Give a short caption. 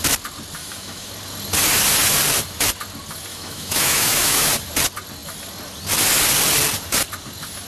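Vertical film-pulling packaging machine running through its cycles.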